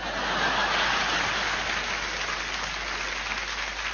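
Audience applause in reply to a comedian's joke, swelling within the first second and then slowly tailing off.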